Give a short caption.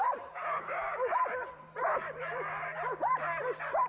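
Many dogs yelping and barking over one another in quick, high-pitched yelps: the excited yelping of canicross dogs eager to run.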